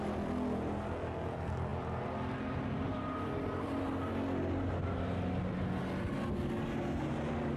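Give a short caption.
Engines of several stock-class pickup trucks racing on an oval, revving up and down in pitch as they run through the turns and down the straights.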